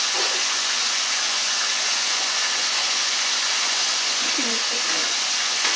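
A steady hiss, with faint voices in the background briefly about four seconds in.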